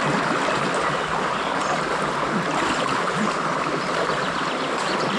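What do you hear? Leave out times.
Steady trickle and rush of running water.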